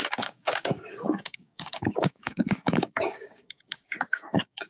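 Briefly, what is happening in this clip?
Rapid, irregular clicks and rubbing picked up close to a participant's microphone on a video call, the handling noise of someone working the keys or the earphones at his computer.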